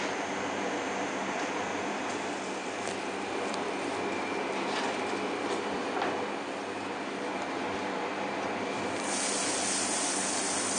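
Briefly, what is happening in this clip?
Kitchen working noise: a steady hum of kitchen equipment with a few knocks and clatters of utensils on metal and a cutting board.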